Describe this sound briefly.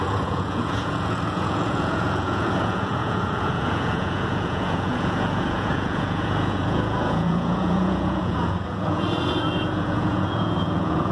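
Auto rickshaw's small engine running steadily under a passenger riding in city traffic, with road and surrounding traffic noise.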